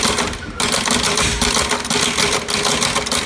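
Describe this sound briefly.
A 1948 Remington Noiseless Model 7 typewriter being typed on at a steady pace, a rapid run of soft keystroke clacks with short pauses. Its noiseless action presses the type bars against the platen instead of striking it, so it is quieter than a regular typewriter but not silent.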